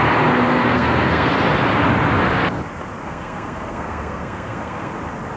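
Steady outdoor background noise on a camcorder microphone, cut off abruptly about two and a half seconds in by an edit, then quieter outdoor background noise.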